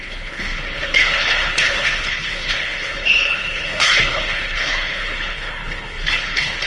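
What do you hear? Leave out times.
Ice hockey practice on a rink: a steady scraping hiss of skates on ice, broken by a handful of sharp cracks of sticks hitting pucks and pucks striking the boards.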